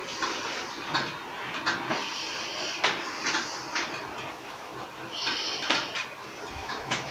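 Miniature model train running on the layout's track: faint, irregular clicks about once or twice a second over a steady hiss.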